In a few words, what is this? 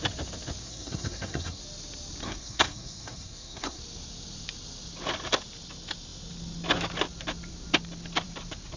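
hand tools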